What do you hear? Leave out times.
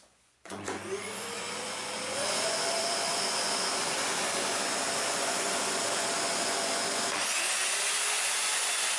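Evolution R210SMS sliding mitre saw with a multi-material blade starting up with a rising whine.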